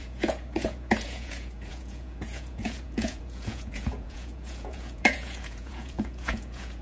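Metal spoon stirring grated-potato pancake batter in a glass bowl, clinking against the glass irregularly, one or two knocks a second, the loudest about five seconds in.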